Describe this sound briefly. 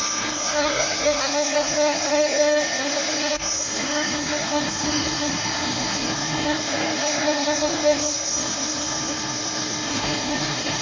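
Four-spindle CNC wood router running with a steady whine over loud, even machine noise, through two brief dips in level.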